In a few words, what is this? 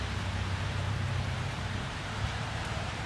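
pickup truck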